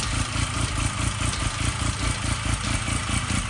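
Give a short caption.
Hercules Wankel motorcycle's single-rotor, fan-cooled rotary engine running steadily at idle, a fast, even exhaust pulse.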